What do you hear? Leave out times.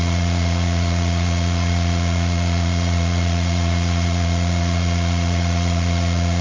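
Steady low electrical hum with hiss and a few faint, thin high-pitched whines, unchanging throughout.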